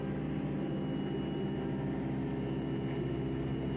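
Haas CNC vertical mill cutting a circular pocket with an end mill under flood coolant: a steady spindle whine and cutting noise with the hiss of coolant spray, unchanging throughout.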